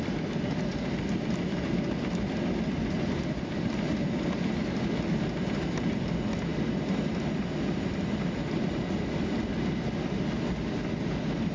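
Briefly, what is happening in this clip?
Steady low rumble inside the cabin of a Boeing 737-800 taxiing, its two CFM56-5B engines running at low taxi thrust.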